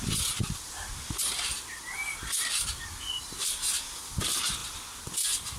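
Garden trampoline in use: dull thuds as she lands on the mat, with short hissing spring creaks about once a second.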